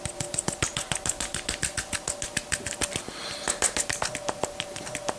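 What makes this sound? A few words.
finger tapping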